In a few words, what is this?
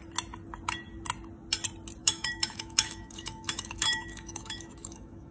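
spoon and bowl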